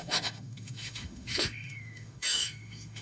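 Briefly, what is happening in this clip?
Stainless steel plate clinking and clattering as it is handled and set down: a handful of sharp metallic clinks.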